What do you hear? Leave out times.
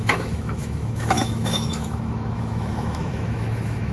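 Rear-loader garbage truck's diesel engine idling, with thuds of trash bags landing in the hopper.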